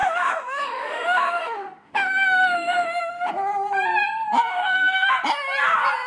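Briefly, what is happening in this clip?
A Cairn terrier and a Jack Russell terrier howling, their homecoming greeting.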